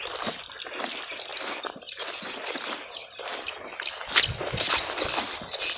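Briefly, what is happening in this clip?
Footsteps through grass and dry brush, an irregular series of soft crunches and rustles as someone walks.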